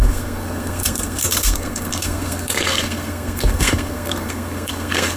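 Close-up handling sounds: a low thump just after the start, then soft scattered clicks and crunches, with more low knocks about one and a half and three and a half seconds in.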